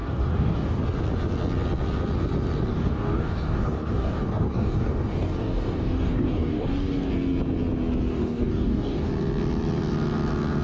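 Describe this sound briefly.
Sport motorcycle engine heard from the rider's seat while riding, its pitch rising and falling several times with throttle and gear changes, over steady wind and road rush.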